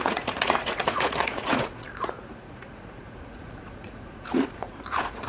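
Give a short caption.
Close-up eating sounds: a cookie being bitten and chewed with a crunch, in three spells of chewing separated by quieter pauses.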